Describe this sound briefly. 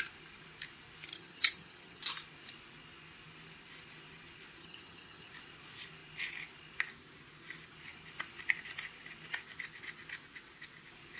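Pressed eyeshadow being scraped and crumbled out of a compact's pans with a pointed plastic stick: faint, irregular short scratching strokes.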